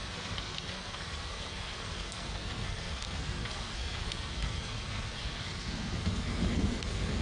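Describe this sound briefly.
Steady rain falling, with low rumbles of thunder swelling a few times.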